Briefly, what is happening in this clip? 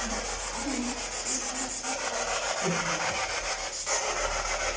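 A steady hiss of static-like noise.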